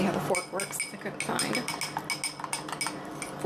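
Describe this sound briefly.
A utensil clinking and tapping against a bowl while royal icing is stirred to mix in food colouring, in quick runs of sharp clicks with short pauses between.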